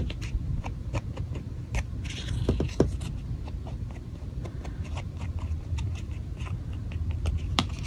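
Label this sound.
hand rubbing paper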